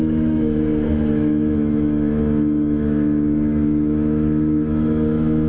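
2008 Kawasaki Ninja 250R's parallel-twin engine running under throttle at steady revs through a corner. It is a constant, loud engine note with only slight wobbles in pitch.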